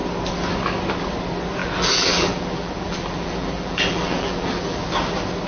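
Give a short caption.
Person eating semolina and slimy ogbono soup by hand.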